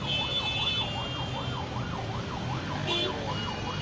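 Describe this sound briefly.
A vehicle siren wailing in a fast, wavering warble over street traffic, joined several times by louder, higher tones.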